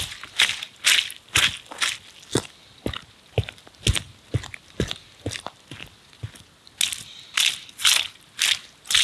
Sound effects > Human sounds and actions
Muddy Footsteps
While it was still raining, I went around walking in the mud and implementing a variety of different footstep sounds in the mud. I used the ZoomH5 Studio recording connected the Rode Video Mic Pro Plus. I did get some awkward stares from people passing by, because they were confused on what I was doing.
Grass, Foley, Footsteps, Walking, Rode, Field-Recording, Rain, WetFootseps, Muddy, Wet, RodeVideoMicProPlus, zoomH5Studio, Feet